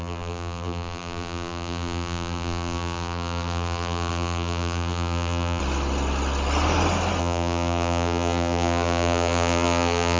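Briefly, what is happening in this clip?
John Deere 4840 tractor's turbocharged six-cylinder diesel running steadily as the tractor drives.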